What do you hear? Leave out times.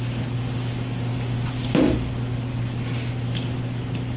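Tape being pulled off the roll in short tugs and wrapped around a motorcycle handlebar wiring harness, giving about a dozen short, sharp, irregularly spaced tearing and handling sounds over a steady low hum.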